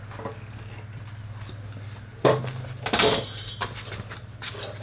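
Metal clanking from a wheeled magnetic sweeper bar being carried and handled: a sharp knock about two and a half seconds in, then a ringing metallic clatter. A steady low hum runs underneath.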